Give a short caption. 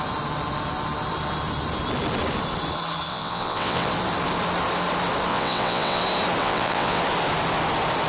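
Walkera Voyager 3 camera drone's electric motors and propellers buzzing loudly, heard from its own onboard camera, with a steady high whine over a rushing haze.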